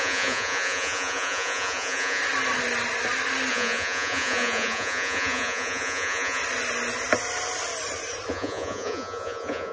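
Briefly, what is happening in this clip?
Handheld electric angle grinder fitted with a sanding pad, running as it sands a wooden block, its motor whine wavering in pitch as it is pressed into the wood.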